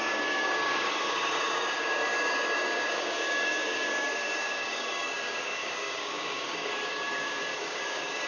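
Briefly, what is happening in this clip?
Miele Scout RX3 robot vacuum cleaner running as it cleans a carpet.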